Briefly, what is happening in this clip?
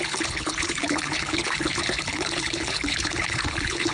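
Steady trickling and splashing of water in a koi pond, with a steady low hum beneath it.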